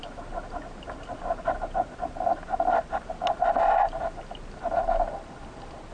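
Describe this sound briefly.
Band-powered speargun firing underwater.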